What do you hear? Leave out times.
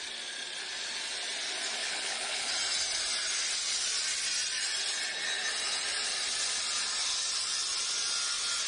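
Angle grinder cutting into a stucco wall, the disc grinding continuously with a harsh, gritty noise.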